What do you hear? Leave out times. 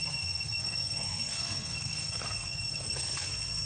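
Outdoor background sound: a steady high-pitched drone over a low rumble.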